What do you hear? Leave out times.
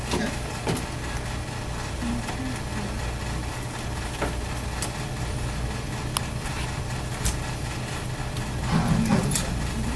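Scattered knocks and taps of crutches and feet on a wooden practice staircase as a man climbs it, over a steady low hum.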